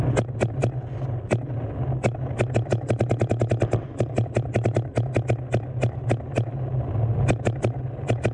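Paintball markers firing, single shots at first and then rapid strings of about eight shots a second, over a steady low hum.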